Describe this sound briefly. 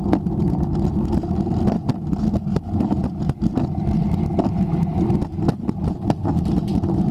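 Scooter wheels rolling on a concrete driveway.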